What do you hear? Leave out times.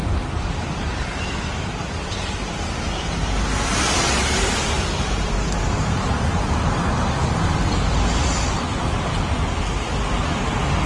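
Car driving, heard from inside its cabin: a steady rumble of engine and tyre noise that swells briefly a couple of times.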